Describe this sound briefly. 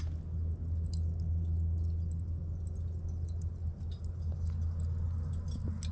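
Lump charcoal catching in a chimney starter, with scattered small sharp crackles and pops over a steady low rumble.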